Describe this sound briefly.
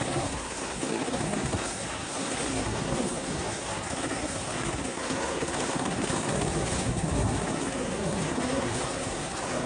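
Mi-17 helicopter running steadily on the ground, its twin turbine engines whining and the rotor throbbing.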